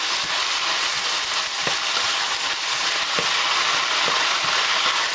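Beef strips, bell peppers and onions sizzling steadily in a stainless steel frying pan as they are stir-fried with a wooden spatula, with a few light knocks of the spatula against the pan.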